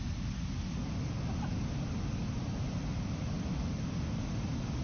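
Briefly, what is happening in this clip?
Steady rushing of a jungle river and its waterfall close by, mixed with a low rumble of wind on the microphone.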